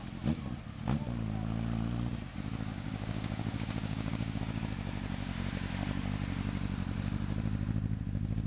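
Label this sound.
car engine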